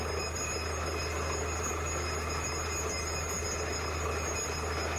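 Truck-mounted borewell drilling rig running loud and steady, with a constant low hum and a few steady whining tones, as muddy water and cuttings gush and splash out of the bore at the well head.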